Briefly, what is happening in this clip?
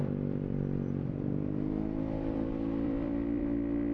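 Bored-up Yamaha X-Ride automatic scooter engine running through a Tekamoto Trioval aftermarket silencer under way: the note holds a steady pitch under throttle.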